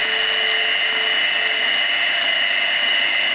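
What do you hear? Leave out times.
Electric hand mixer running steadily at speed, its beaters whisking egg whites and sugar into meringue in a glass bowl, with a high, even motor whine.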